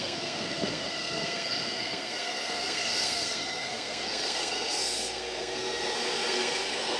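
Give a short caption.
E217-series electric train pulling out and picking up speed: several whining motor tones rise in pitch over steady wheel-on-rail rumble, with scattered clicks from the wheels.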